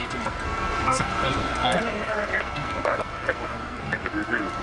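Indistinct talk over the steady hum of a jet cockpit on the ground, with a thin high whine held throughout.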